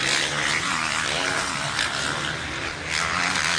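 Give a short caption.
Motocross bike engines revving hard, their pitch rising and falling as riders accelerate, shift and jump past on the circuit.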